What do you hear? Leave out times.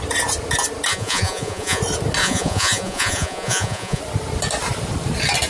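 Metal fork stirring food in a black cooking pot on a charcoal stove.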